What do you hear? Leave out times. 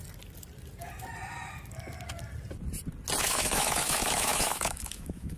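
Objects being crushed under a car tyre.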